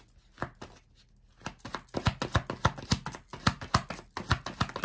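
A tarot deck being shuffled by hand, packets of cards dropping and slapping onto each other in quick clicks. The clicks are sparse at first and come thick and fast from about two seconds in.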